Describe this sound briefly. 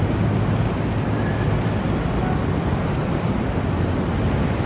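Steady, even roar of wind and city traffic rumble, with a deep low hum underneath and no change in level.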